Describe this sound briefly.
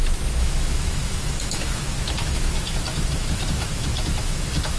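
Computer keyboard keys and mouse buttons clicking.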